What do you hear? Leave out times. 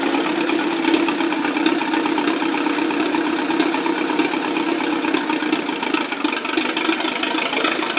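Freshly restored 1951 Case D tractor's four-cylinder engine running.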